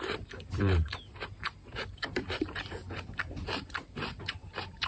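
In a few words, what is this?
cucumber chewing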